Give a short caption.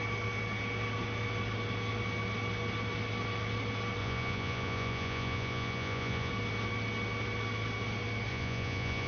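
Fire engine's engine and fire pump running steadily under load, pumping water out of the tank through a 2¼-inch hose line at about 233 gallons per minute. There is a constant low hum with a steady high whine over it.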